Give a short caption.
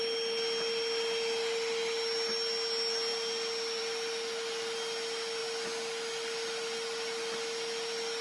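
Bissell SpotBot Pet portable spot cleaner's motor running with a steady whine.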